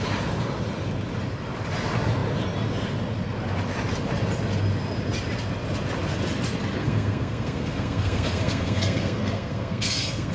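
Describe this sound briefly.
Double-stack intermodal container train rolling past.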